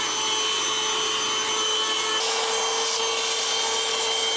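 Handheld vacuum cleaner with a crevice nozzle running steadily as it is worked over the floor. Its tone shifts slightly about halfway through.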